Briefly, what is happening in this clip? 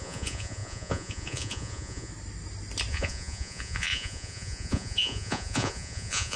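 Food cooking in a pot or pan on the stove: irregular sharp pops and clicks over a steady low hum.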